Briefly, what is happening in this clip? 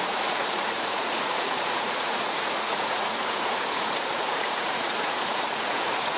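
Mountain stream rushing and splashing over boulders in small cascades, a steady loud wash of white water.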